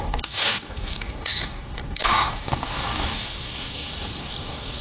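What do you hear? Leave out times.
Light taps and clicks from handling a metal energy drink can, with a couple of sharp louder clicks.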